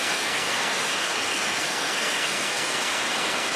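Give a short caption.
F-35B's F135 turbofan and lift fan running at hover power: a loud, steady jet noise with a high whine.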